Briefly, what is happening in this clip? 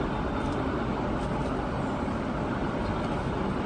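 Steady city traffic noise, a continuous even rumble with no distinct events.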